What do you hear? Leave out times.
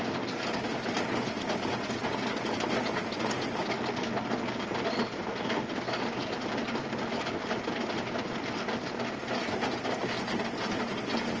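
Heavy rain falling on a corrugated zinc roof: a dense, steady patter of countless drops on the metal sheets, with no thunder.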